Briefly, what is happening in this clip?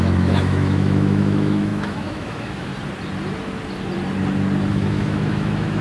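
A low, steady motor hum in two stretches.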